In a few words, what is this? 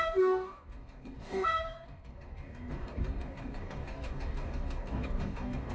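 train horn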